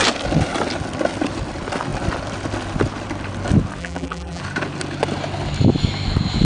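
Skateboard wheels rolling on rough asphalt as the skater pushes off and rides away, with scattered knocks and clicks. A faint steady hum comes in about halfway through.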